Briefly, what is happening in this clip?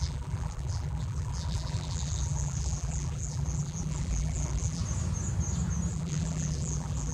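Baya weavers chattering at their hanging nests.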